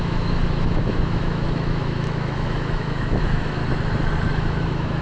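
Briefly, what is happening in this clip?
Motorcycle engine running while riding through city road traffic.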